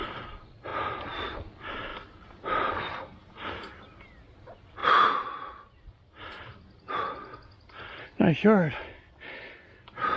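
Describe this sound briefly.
A person breathing hard and fast from exertion.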